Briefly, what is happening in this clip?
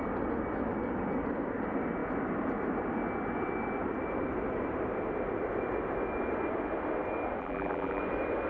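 Embraer E195LR's two GE CF34-10E turbofans at takeoff thrust during the takeoff roll: a steady, loud rush of jet noise with a high fan whine.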